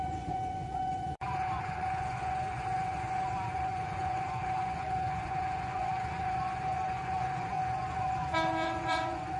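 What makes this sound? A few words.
electric train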